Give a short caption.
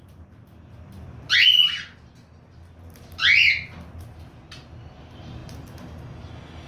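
Cockatiel calling.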